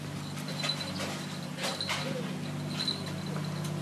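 Footsteps on a concrete path, about one step a second, over a steady low mechanical hum. Short high chirps sound several times.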